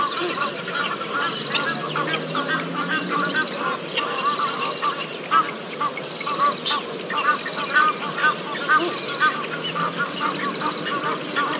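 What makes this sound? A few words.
goose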